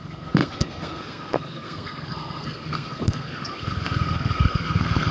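A few sharp clicks, the loudest about three seconds in, over a faint steady hum. A low engine rumble grows louder near the end.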